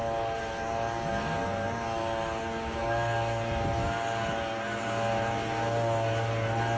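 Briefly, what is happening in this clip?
Handheld leaf blower running at speed, a steady pitched fan whine as it blows leaves off a concrete sidewalk.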